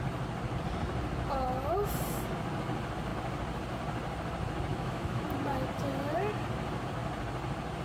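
Steady low background rumble with a few short, distant voices rising and falling in pitch, and one brief rustle about two seconds in.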